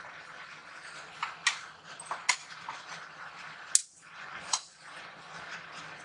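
Wooden spatula stirring thick semolina halwa (rava kesari) in a steel pot, faint, with a few sharp clicks and pops spread through.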